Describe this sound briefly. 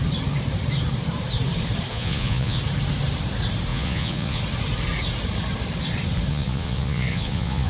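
Birds calling faintly.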